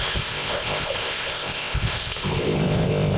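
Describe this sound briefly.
Old siphon-cup spray gun hissing steadily as it sprays finish onto a wooden snare drum shell.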